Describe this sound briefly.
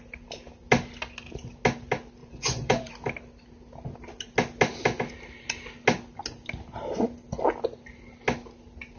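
Close-up chewing of soft, ripe yellow honeydew melon eaten from a spoon: irregular wet mouth clicks and smacks, a few sharper than the rest, over a faint steady hum.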